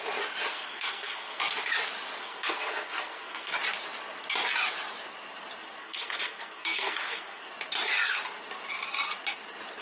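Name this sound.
ladle stirring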